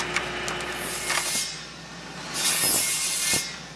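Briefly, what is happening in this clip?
Sidewinder circular saw running and cutting a shallow dado across a board, blade set to 3/4 inch depth. The cutting noise rises and falls several times as the saw makes repeated passes, with a few sharp clicks.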